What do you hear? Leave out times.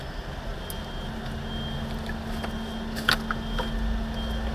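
Heavy truck diesel engine idling steadily while a backup alarm beeps regularly in the background.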